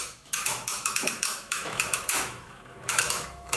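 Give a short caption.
Two Beyblade Burst spinning tops clashing in a plastic stadium: runs of rapid plastic clicks and clacks as they strike each other, broken by short quieter spells.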